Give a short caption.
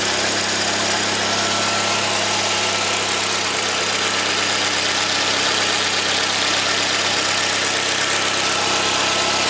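Turbocharged Nissan Micra engine idling steadily, heard close up in the engine bay while it warms up from a cold start.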